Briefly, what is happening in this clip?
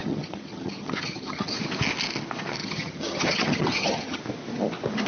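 An English bulldog and a pug moving about at close range, making huffing, snuffling and mouth noises, with scattered small clicks.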